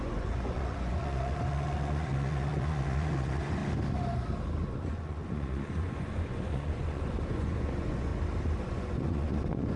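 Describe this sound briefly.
Suzuki Grand Vitara SUV driving on a gravel road, heard from a roof-mounted camera.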